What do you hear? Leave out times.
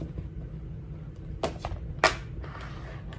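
Handbags and a canvas zip pouch being handled on a tabletop: scattered light knocks and clicks.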